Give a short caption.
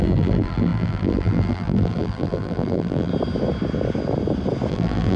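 Freightliner Class 66 diesel locomotive's two-stroke engine droning steadily as it hauls a long engineering train of wagons past.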